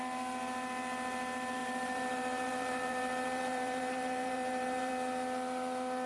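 Thickness planer running, a loud steady hum made of several pitches held level throughout.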